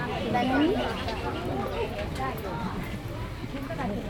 Tambon Ban Kat, Amphoe Mae Sariang, Chang Wat Mae Hong Son, Thailand - Markt Mae Sariang
Visiting the Thursday Market in Mae Sariang, me and my 2 sons (10 and 14), with vendors from the mountain minorities who speak their own languages. Around half into the recording my son is asking me to fake taking a selfie in order to get a photo of this ›cruel‹ woman who was selling turtles, supposedly for eating. My son hated this and became a vegetarian after having seen those poor animals. At around 2/3 into the recording 4 or 5 policemen asked us to have a selfie taken together with them; they were very friendly and kind.
23 August